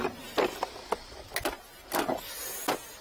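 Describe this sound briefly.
Plumbing equipment and a hand cart being handled and moved, giving about a dozen sharp, irregular clanks and knocks.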